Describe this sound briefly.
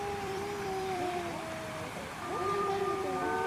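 High-pitched voices making drawn-out, wavering calls one after another.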